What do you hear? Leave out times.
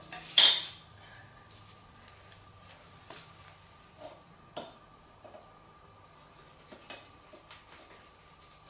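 Metal hand tools clinking and clattering against the rear wheel and stand of a scooter during a rear tyre change, in short irregular knocks.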